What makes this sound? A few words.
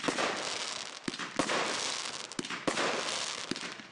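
fireworks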